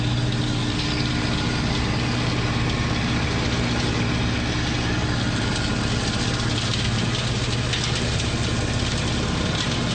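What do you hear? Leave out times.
Kubota B2650 compact tractor's three-cylinder diesel engine running steadily at a constant speed, with no change in pitch.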